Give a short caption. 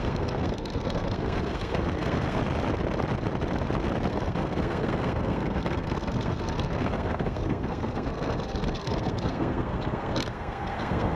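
Steady wind rumble on the microphone and tyre noise on asphalt from an electric scooter riding along at speed.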